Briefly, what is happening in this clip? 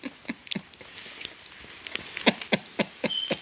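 A toddler's mouth right at the phone's microphone making short smacking, chomping pops.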